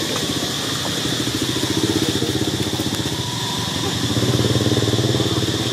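A small engine running with a fast, even pulse, growing louder about four and a half seconds in, over a steady high insect drone.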